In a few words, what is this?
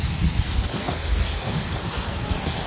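outdoor ambience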